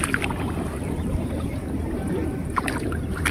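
Hands groping and sloshing in shallow muddy water, with a few small splashes and sloshes about three seconds in.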